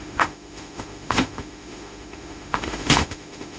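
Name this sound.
kittens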